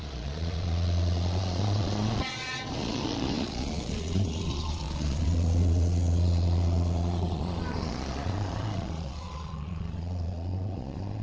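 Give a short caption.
Lorries drive past with their diesel engines running, and their drivers sound the horns in short toots.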